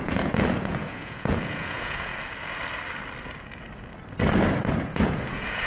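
Aerial firework shells bursting in sharp bangs: a quick run of them at the start, a single one a little later, then a louder cluster about four seconds in. A steady hiss from the burning stars fills the gaps between bursts.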